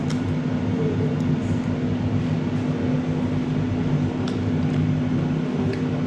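A steady mechanical hum holding one constant low pitch, with a few faint clicks over it.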